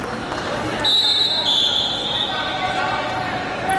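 Referee's whistle blown in two long, high blasts, the second slightly lower in pitch, over the noise of voices in a large sports hall.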